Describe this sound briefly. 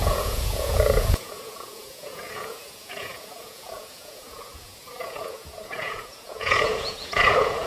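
Fallow bucks croaking in the rut.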